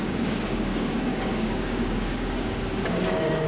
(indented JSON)
{
  "title": "Quai Napoléon, Ajaccio, France - Motor Boat",
  "date": "2022-07-28 14:00:00",
  "description": "Motor Boat\nCaptation : ZOOM H6",
  "latitude": "41.92",
  "longitude": "8.74",
  "timezone": "Europe/Paris"
}